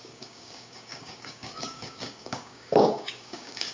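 Knife slitting and pulling packing tape on a cardboard box: scattered crackles and clicks of tape and cardboard, with one loud sharp crack about three seconds in.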